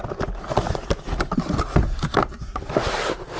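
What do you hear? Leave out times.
Cardboard box being opened and unpacked by hand: irregular taps, knocks and scrapes of cardboard.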